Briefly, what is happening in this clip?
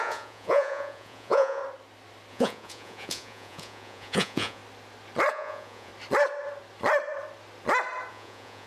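Belgian Malinois barking repeatedly: about sixteen short, sharp barks at uneven intervals, a few in quick pairs, over a steady low hum.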